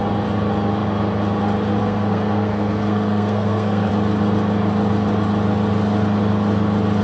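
Thojomech TFC11 CNC milling machine cutting aluminium with a 12 mm four-flute end mill: a steady hum with a few even tones over a hiss, no more than about 75 decibels on the meter.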